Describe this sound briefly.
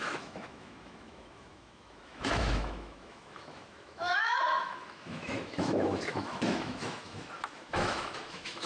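A girl screaming in fright.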